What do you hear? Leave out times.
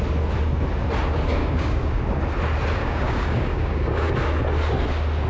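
Passenger train running along the track, heard from an open carriage doorway: a steady low rumble with the rattle of the wheels on the rails.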